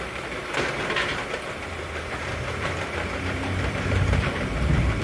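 Waterfall cap sorter of an automatic capping machine running, its cleated belt carrying plastic caps up to the chute: a steady mechanical rattle with a sharp click about a second in, and a low hum that grows louder near the end.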